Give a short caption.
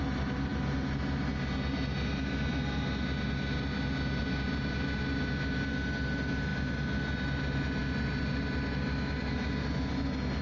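Survey ship's engines and deck machinery running steadily: a loud, even low drone with a few constant high whining tones on top.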